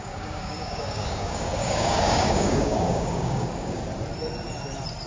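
A vehicle passing by, its noise swelling to a peak about two and a half seconds in and then fading away, with faint bird calls.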